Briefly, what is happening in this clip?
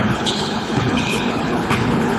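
Basketball sneakers squeaking on a gym floor in short, high chirps several times, with a few sharp ball bounces, over a steady low hum.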